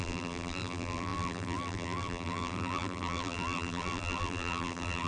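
A flock of birds calling: many short, arched calls overlapping, several a second, over a steady low rumble of wind on the microphone.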